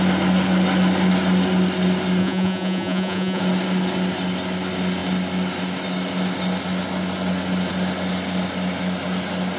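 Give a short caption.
Walker MD mower's Kubota D722 three-cylinder diesel running steadily under load, driving a front-mounted rotary broom sweeping wet pavement.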